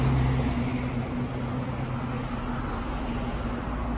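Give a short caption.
City street traffic: cars passing and running in the road.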